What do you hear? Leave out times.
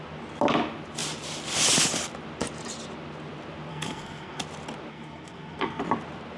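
Scissors cutting evergreen sprigs.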